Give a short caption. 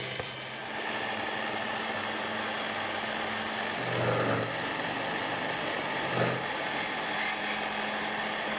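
Bench drill press running steadily with a motor hum, its bit boring into a plastic bottle cap clamped in a machine vise.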